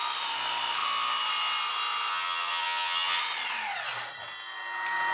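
Battery-powered Milwaukee mitre saw with a freshly fitted blade, its motor whining at full speed as the blade cuts through a small block of wood, then winding down with a falling whine about four seconds in. The new blade cuts quickly and cleanly.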